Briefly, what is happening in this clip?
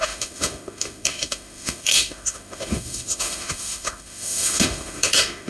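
A plastic DVD case and disc being handled: faint rustling and small clicks.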